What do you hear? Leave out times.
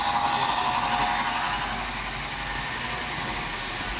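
Model steam locomotive with a Soundtraxx Tsunami2 sound decoder running with its passenger train, a steady running noise throughout.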